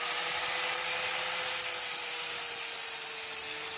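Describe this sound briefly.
Ryobi angle grinder switched on, spinning up, and grinding the cutting edge of a steel lawn mower blade: a steady motor whine over a harsh grinding hiss, sharpening an edge that had worn too rounded off.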